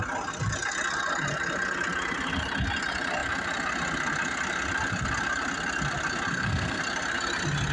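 A farm tractor's engine idling steadily, with irregular low thumps, the loudest right at the start.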